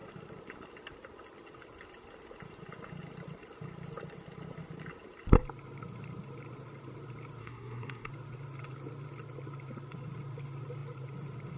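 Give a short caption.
Underwater ambience picked up by a camera in its housing: a low hum that fades in and out, with scattered faint clicks and crackles.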